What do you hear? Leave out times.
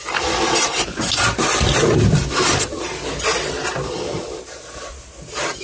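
Handling noise from a furnace inducer motor assembly and tools: a sheet-metal mounting plate rubbing and scraping, small clicks and clinks, and three dull thumps.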